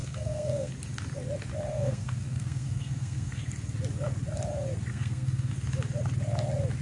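Spotted dove cooing: four phrases of two short notes and one longer drawn-out note, repeated every couple of seconds. A steady low hum runs underneath.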